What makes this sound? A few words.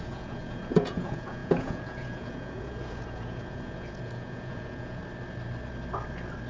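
deep fryer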